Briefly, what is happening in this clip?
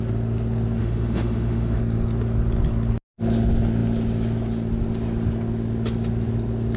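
Several sharp metallic clicks and clanks.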